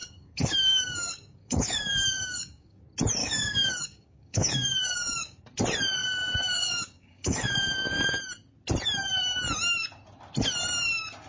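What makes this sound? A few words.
otter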